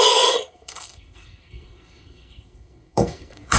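KitchenAid stand mixer motor whirring as powdered sugar goes in, switched off about half a second in. Near silence follows, then a single light knock near the end.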